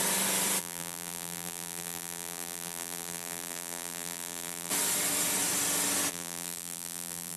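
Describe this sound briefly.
Wood-Mizer LT70 band sawmill running, its engine and band blade sawing through a cypress log.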